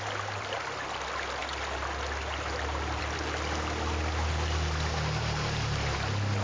wermelskirchen, kellerstraße: eschbach - the city, the country & me: eschbach creek
the city, the country & me: may 7, 2011
Wermelskirchen, Germany, 7 May 2011, ~13:00